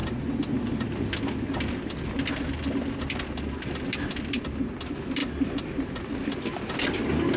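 Pickup truck driving, heard from inside the cab: a steady rumble of engine and tyres with scattered short clicks and rattles.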